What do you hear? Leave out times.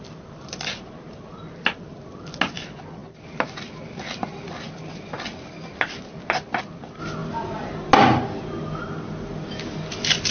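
Kitchen knife cutting onion and green chillies on a wooden chopping board.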